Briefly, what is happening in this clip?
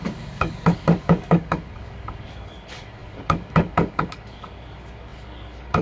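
Claw hammer striking a carving chisel into a wooden panel: short runs of sharp knocks, several quick blows at a time with pauses between. A steady low hum underneath.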